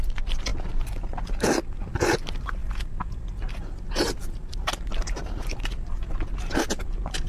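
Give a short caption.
Close-miked peeling and eating of raw giant red shrimp. Shells and heads crackle and snap as they are pulled apart by hand, mixed with wet chewing of the raw meat.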